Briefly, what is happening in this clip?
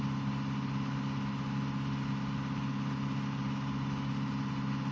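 A sailboat's engine running steadily at constant speed while motoring, a low even drone that does not change pitch.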